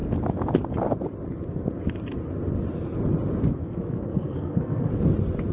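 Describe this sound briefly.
Wind rushing over the microphone of a bicycle-mounted action camera while riding, with a steady road rumble and a few sharp clicks and rattles from the bike.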